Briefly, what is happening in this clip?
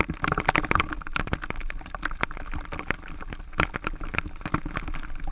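Waterfall spray pattering and spattering right onto the camera, over the steady rush of falling water.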